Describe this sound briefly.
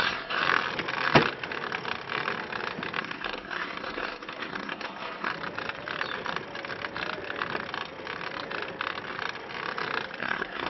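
Custom tadpole recumbent trike rolling along a concrete path: tyre noise with a fast clicking rattle from the trike, and a few sharper knocks over the path's joints.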